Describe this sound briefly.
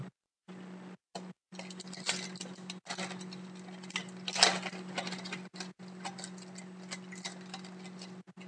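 Hands handling trading cards and a foil card pack on a table: light clicks and taps.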